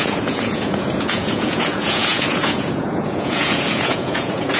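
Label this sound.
insect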